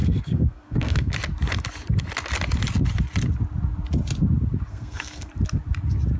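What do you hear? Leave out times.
Crinkling and crackling of a thin plastic sauce sachet handled in gloved hands, with irregular sharp crackles and soft bumps of handling.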